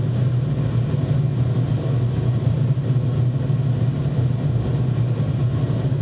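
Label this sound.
furnace burner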